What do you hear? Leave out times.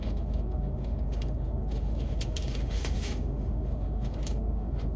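Close-up chewing and biting of a burrito, wet mouth clicks and crackles, with the foil wrapper crinkling in the hands, over a steady low hum.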